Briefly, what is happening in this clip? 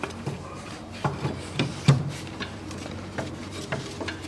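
Metal clinks and knocks as the splined end of a front CV drive shaft is worked into the wheel hub.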